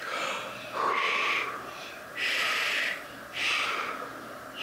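A person breathing audibly, a series of soft breaths about one a second.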